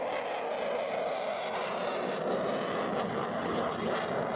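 Eurofighter Typhoon's twin Eurojet EJ200 jet engines running in flight, a loud, steady rushing roar.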